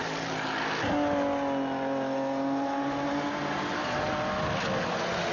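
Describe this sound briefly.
Several GT race cars' engines passing at racing speed, two or more at once. Each engine rises and falls in pitch in steps as it changes gear through the corner.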